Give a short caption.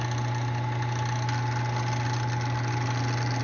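Craftsman wood lathe running steadily with a strong low hum and a steady higher whine.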